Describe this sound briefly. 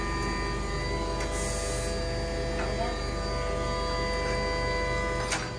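Propane forklift running steadily with a whine, as it lifts a load hung by chains.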